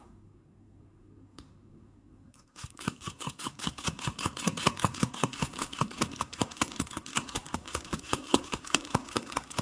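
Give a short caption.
Flour being sifted into a bowl of batter.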